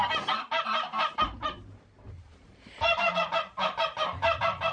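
Poultry calling: two long runs of rapid, repeated harsh calls, several a second, the second run starting about halfway through.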